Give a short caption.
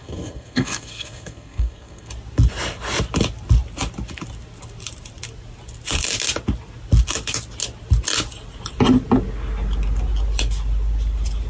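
Paper strips being cut with scissors and handled: irregular snips, rustling and crinkling in short bursts.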